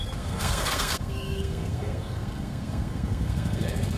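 Street traffic: a steady low rumble of passing vehicle engines, an auto-rickshaw and a motorcycle among them, with faint voices in the background. A short loud hiss comes about half a second in.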